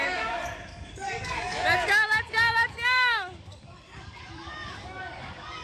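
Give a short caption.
Basketball being dribbled on a hardwood gym floor during a children's game, with echoing shouts and high squeals from the court.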